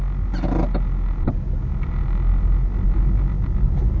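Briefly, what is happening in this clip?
Low, steady rumble of a car's engine and tyres at crawling speed, heard from inside the cabin.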